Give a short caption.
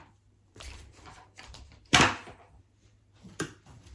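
Small plastic Lego bricks being raked out by hand and dropped onto a laminate floor: scattered light clicks and rustling.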